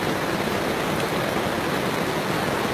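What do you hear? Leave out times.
Heavy downpour: torrential rain falling in a steady, unbroken hiss.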